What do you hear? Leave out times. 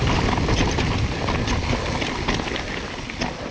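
Mountain bike descending a rocky dirt trail: tyres crunching and rolling over loose stones.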